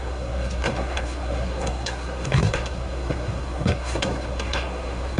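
Handling knocks on a workbench: a plastic oil bottle and the sheet-metal blower housing tapping and clunking as they are handled and set down. The taps come irregularly, with the loudest knock about five seconds in.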